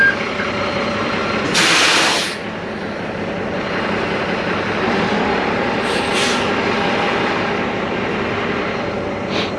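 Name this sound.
reversing alarm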